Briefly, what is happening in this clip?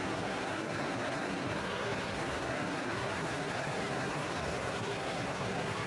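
2010 Toyota Sequoia's V8 engine idling steadily, heard from over the open engine bay.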